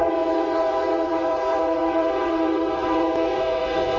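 EMD GP11 diesel locomotive blowing one long, steady multi-note air horn chord that starts almost at once, with the low rumble of the locomotive beneath it.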